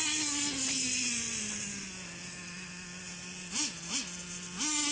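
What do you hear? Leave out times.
Traxxas T-Maxx 3.3 nitro two-stroke engine revving as the truck accelerates.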